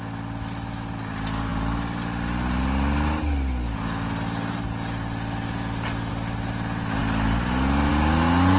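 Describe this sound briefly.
Timberjack 230 skidder's Detroit Diesel engine running under steady high throttle.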